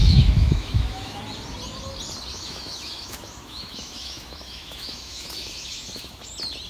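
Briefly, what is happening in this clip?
Small birds chirping and twittering almost without a break.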